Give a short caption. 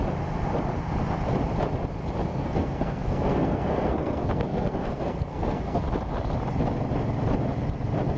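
Heavy wind noise on a GoPro in an open-sided skeleton housing, over the steady hum of a 2005 Suzuki Boulevard C50's 805 cc V-twin cruising at a constant speed.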